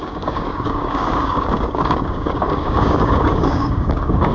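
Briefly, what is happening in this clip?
Wind rushing over the microphone and the tyres of an Orbea Wild FS H25 electric mountain bike rolling over a leaf-covered dirt trail.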